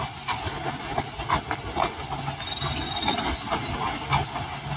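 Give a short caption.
Horse walking on a sand arena: faint, irregular hoofbeats that grow quieter as it moves away.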